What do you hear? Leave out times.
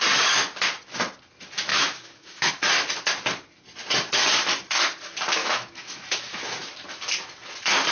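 Inflatable air-column plastic packaging rustling and crinkling as it is handled and pulled off a plastic-wrapped box, in a string of irregular crackles.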